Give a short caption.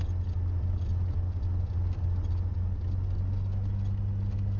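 Single-engine light aircraft's piston engine running at low power while taxiing, a steady low drone heard from inside the cockpit.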